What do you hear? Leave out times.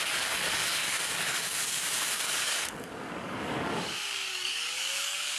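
Oxy-acetylene torch flame hissing steadily while heating a steel strip.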